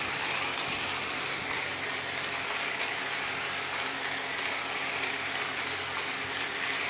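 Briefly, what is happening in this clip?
Battery-powered toy bullet train running around a plastic track: a steady small-motor whir and rattle of its wheels on the track.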